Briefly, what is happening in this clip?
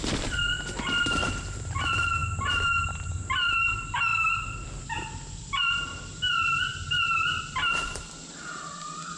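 Beagle baying: about a dozen short, high yelping bays in quick succession.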